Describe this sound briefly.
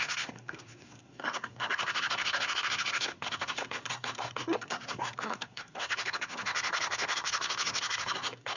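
Hand sanding of a wooden miniature truck body: abrasive paper rubbed over the wood in quick back-and-forth strokes, scratchy and steady, with a few short pauses.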